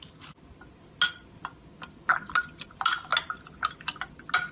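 A spoon stirring paper scraps in a glass of water, clinking against the glass in irregular ringing taps that come more often toward the end.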